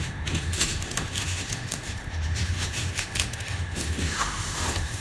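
Green crepe paper faintly rustling and crinkling as it is handled and laid down, with many small irregular crackles.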